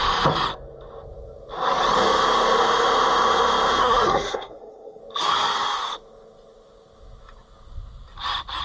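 Cordless drill boring a 5/16-inch hole through hard wood. It runs for about a second, stops, runs again for about two and a half seconds, then gives one short final burst. A few light knocks come near the end.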